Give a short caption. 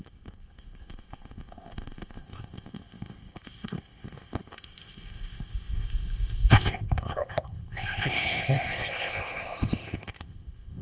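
Underwater camera sound: a scatter of sharp clicks.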